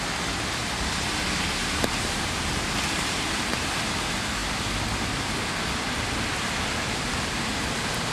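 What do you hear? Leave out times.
Steady rain falling, an even hiss throughout.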